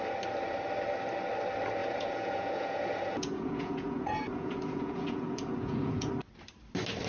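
Metal spoon tapping and scraping against a glass dessert cup as thick yogurt is spooned and stirred: a few light clicks at first, then a quick run of louder clinks near the end. A steady low hum of room noise runs underneath.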